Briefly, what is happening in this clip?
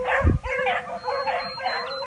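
A pack of beagles baying on a run, many voices calling over one another in a steady chorus of bawls and chops, the sign of hounds running a scent line together.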